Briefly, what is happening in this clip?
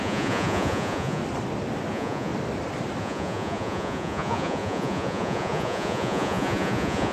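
Sea surf washing up the beach.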